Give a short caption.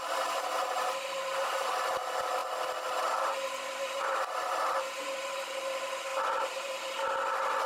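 Metal lathe running with its tool parting off a steel workpiece: a steady drive hum under a scraping cutting noise that swells in short surges as the cut bites.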